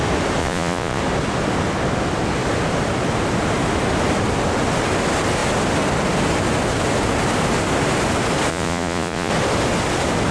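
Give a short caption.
Heavy Pacific Ocean surf breaking and washing white water over and around coastal rocks.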